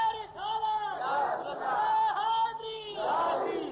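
A crowd of men shouting religious slogans together, loud repeated rising-and-falling cries from many voices at once, a congregation's chanted response to the preacher.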